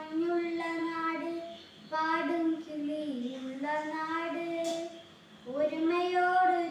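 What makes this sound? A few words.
child singing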